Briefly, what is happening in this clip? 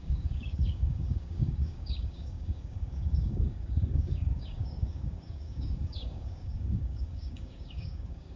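Many short, high bird chirps over a low rumble.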